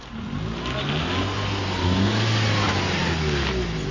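Small hatchback car driving up and passing close by. Its engine note rises in pitch and then falls away as it goes past.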